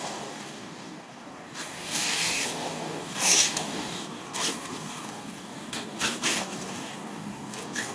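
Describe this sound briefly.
Electric RC truggy's brushless motor (Castle Creations CM2200) whining in repeated short bursts of hard throttle, rising and falling in pitch, with tyres scrabbling on tarmac; about six bursts separated by quieter spells.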